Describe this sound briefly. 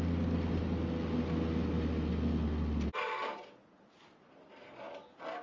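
Steady, deep exhaust drone heard inside the cabin of an engine-swapped Honda Civic with a 3-inch stainless exhaust, cruising at steady revs. The owner traces the drone to an exhaust leak at a V-band flange.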